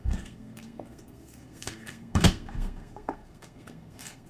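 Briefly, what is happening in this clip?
Trading cards and card packs being handled, faint irregular clicks, ticks and rustles throughout.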